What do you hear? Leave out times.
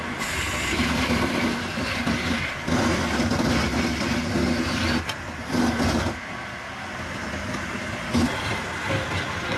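Wood lathe spinning a pale wooden cylinder while a hand-held chisel cuts it.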